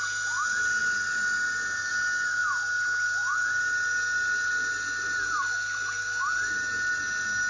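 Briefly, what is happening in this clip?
CNC machine's stepper motors running during rotary laser engraving.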